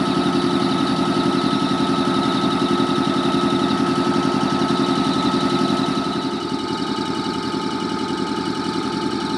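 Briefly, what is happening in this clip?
Air compressors of two stabled JR Kyushu 415 series 100 (steel-bodied) electric trains running: a steady mechanical drone with several held tones. They are building up air pressure as the trains are readied for service.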